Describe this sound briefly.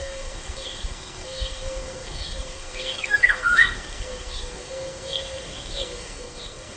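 Birdsong.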